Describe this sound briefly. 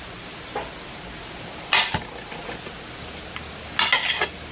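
Table knife scraping whipped cream cheese out of a plastic tub and spreading it on a toasted bagel: an irregular string of short scrapes and clicks.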